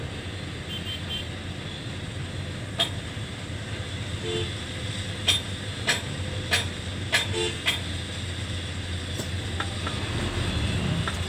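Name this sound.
truck engine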